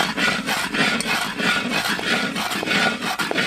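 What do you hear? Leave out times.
Stainless steel spatula scraping and stirring a thick sauce around a wok in repeated rasping strokes, the sauce bubbling in hot oil.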